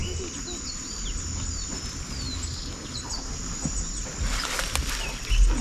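Outdoor ambience of birds chirping in short, scattered falling notes over a steady high-pitched trill, with a brief rustle of dry grass and leaves being handled about four and a half seconds in.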